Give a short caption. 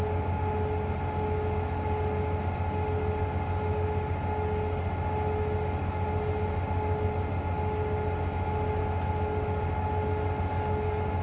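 Inside a DAF DB250 double-decker bus running at a steady speed: a low engine and road drone with a steady axle whine over it, which holds the same pitch throughout.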